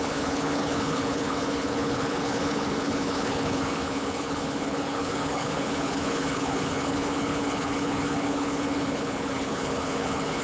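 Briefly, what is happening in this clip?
A boat's engine running steadily under way, with a constant hum, over the rush of water along the hull.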